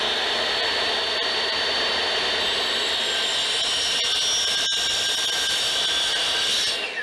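Electric miter saw running at full speed while its blade cuts into a thick bamboo pole, too big for the blade to cut through in one pass, so only a partial cut is made. Near the end the trigger is released and the motor winds down with a falling whine.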